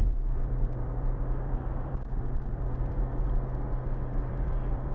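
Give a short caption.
Ferrari 458's 4.5-litre V8 running at a steady highway cruise, with wind rush through the open top.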